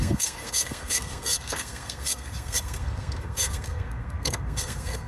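New oil filter being spun on by hand: a run of light rubbing clicks and scrapes, a few a second, as it turns against its mounting.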